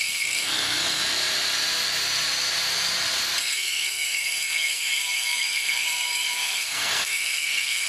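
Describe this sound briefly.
Angle grinder running steadily against a boat propeller blade, a loud high-pitched grinding whine that shifts in pitch several times as the disc's load changes. The blade is being dressed after striking a rock.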